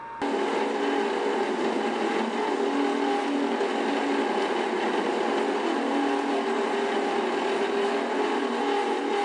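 Belt grinder running with a metal pommel pressed against its abrasive belt, a loud steady grinding. It starts suddenly just under half a second in.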